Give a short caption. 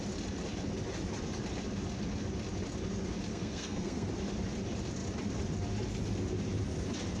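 Heard from inside the cab of a Hitachi PHA-20 diesel-electric locomotive: the engine drones steadily while the train rolls on. Irregular clicks and clatters come from the wheels running over rail joints and points.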